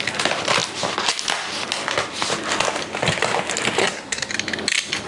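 Box-cutter knife slicing through packing tape on a cardboard box, with dense crackling and crinkling of the tape and cardboard; near the end a box flap is pulled open.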